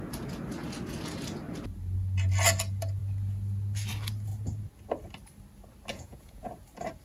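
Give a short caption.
Plastic parts bags rustling as small hardware is handled.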